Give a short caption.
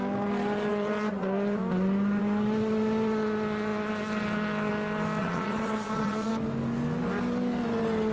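Several junior-class autocross cars racing on a dirt track. Their engines run hard.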